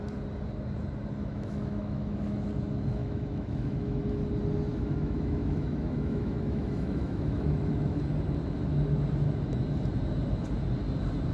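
Steady low hum and rumble of a Serbian Railways class 413 (Stadler FLIRT) electric multiple-unit train standing at the platform with its equipment running, with a few steady hum tones; one of them drops out about two and a half seconds in.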